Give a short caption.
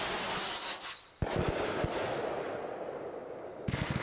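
Brothers Pyrotechnics Shotgun Wedding 500-gram cake firing shot after shot: sharp launch reports, whistling tails with falling whistles, and dense crackling breaks, over and over.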